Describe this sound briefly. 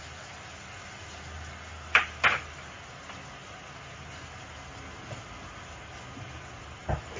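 Chicken pieces frying in a pan, a steady sizzle, with occasional sharp clicks and knocks of utensils.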